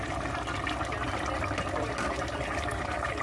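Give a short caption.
Ginataang papaya, a coconut-milk stew with papaya, fish and chilies, bubbling steadily at a boil in a metal pot.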